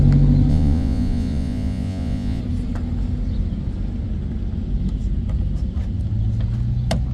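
A motor vehicle's engine running, its pitch dropping after the first second and climbing again near the end, with a sharp click about seven seconds in.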